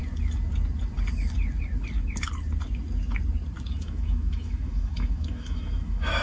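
A person chewing a mouthful of sandwich close to the microphone, with small wet mouth clicks throughout, over a steady low hum. Near the end there is a brief louder rush of noise.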